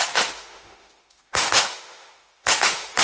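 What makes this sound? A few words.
pistol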